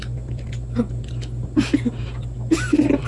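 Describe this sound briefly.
People laughing and giggling while eating, in two bursts.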